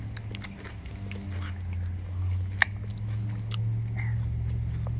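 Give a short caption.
Chewing and crunching food, with scattered small clicks and taps over a steady low rumble.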